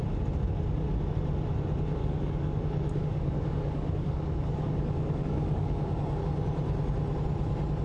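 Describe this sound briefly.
Semi truck's diesel engine and road noise droning steadily from inside the cab at highway cruising speed.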